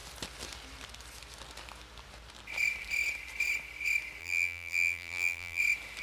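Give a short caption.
Soft rustling and handling of a plastic mailer bag.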